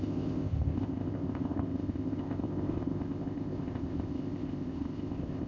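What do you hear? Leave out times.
Dirt bike engine running under way on a dirt trail.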